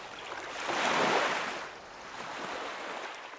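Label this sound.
waves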